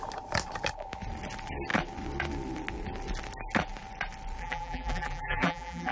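Sharp clicks or knocks in pairs, about two seconds apart, over a faint steady hum.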